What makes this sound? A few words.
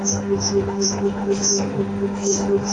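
animal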